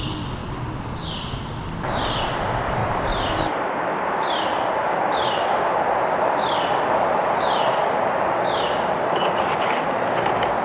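Evening woodland insect chorus: a steady high-pitched drone with a short falling chirp repeated about once a second, over a hiss that grows louder about one and a half seconds in.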